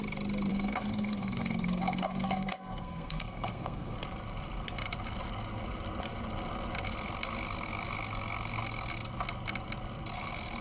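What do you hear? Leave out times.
Road bicycle rolling on asphalt, heard through a handlebar-mounted camera.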